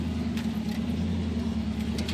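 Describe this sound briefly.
Jeep CJ's engine running steadily under light load while crawling along a trail, heard from the driver's seat.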